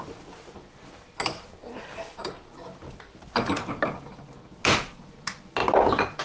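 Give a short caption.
Ball peen hammer tapping a chisel's ferrule and handle home: some light handling knocks.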